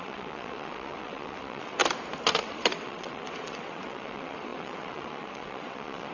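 Steady background noise with four sharp knocks: three in quick succession about two seconds in and one more a little past six seconds, typical of a phone being handled close to its microphone.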